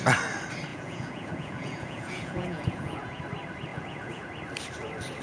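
Car alarm wailing, a fast rising-and-falling tone that repeats about four times a second. A single distant firework bang comes about a third of a second in.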